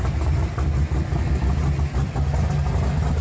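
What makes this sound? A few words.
car engine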